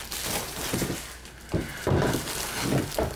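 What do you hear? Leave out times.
Clear plastic shrink-wrap being torn and crumpled off a book, a continuous crackly crinkling.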